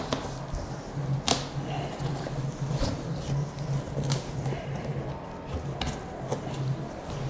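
Unboxing handling noise from a large cardboard shipping box with foam packing: scattered rustles, scrapes and light knocks of the cardboard flaps and foam sheet, the sharpest about one and a half seconds in, over a low steady hum.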